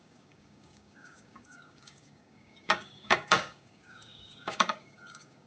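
Hands rubbing an oily chilli-and-turmeric masala paste into whole fish on a glass plate: soft wet squishing, with a few sharp wet smacks about three seconds in and again near five.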